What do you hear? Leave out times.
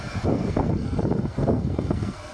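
Airbus A319 jet airliner's engines running as it rolls along the runway.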